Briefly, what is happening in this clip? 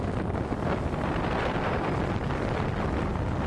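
DJI Phantom 2 quadcopter's four electric motors and propellers running steadily in flight, heard from on board: a loud, even whirring hum with wind rushing over the microphone.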